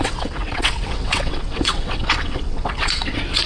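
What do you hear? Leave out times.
Close-miked eating sounds: biting and chewing a long strip of dark red food dipped in sauce, a dense run of small clicks and smacks.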